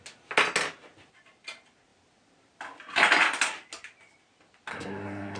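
A few metal clinks and a short scrape from handling the lathe's headstock controls, then about five seconds in the Record Power DML305 midi lathe's motor switches on and runs with a steady low hum. It is turning at a low speed so the grease can work around the newly fitted spindle bearings.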